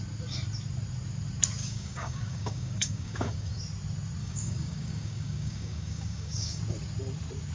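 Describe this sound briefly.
Outdoor ambience of steadily chirring insects over a low rumble.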